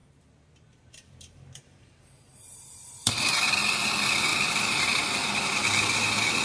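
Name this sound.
gas torch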